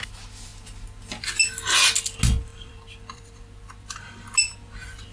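Small clicks and taps of tweezers and a soldering iron being handled against a circuit board, with a louder knock about two seconds in, over a faint steady electrical hum.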